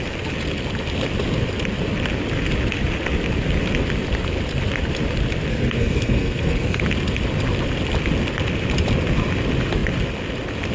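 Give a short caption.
Riding noise from a camera on a mountain bike moving along a dirt track: a steady low rumble of wind on the microphone and tyres rolling, with many small scattered clicks and rattles.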